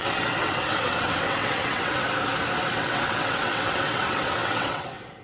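Adagio hand-held hair dryer blowing steadily, a dense rushing whoosh of fan and air. About four and a half seconds in it dies away over roughly a second as it is switched off.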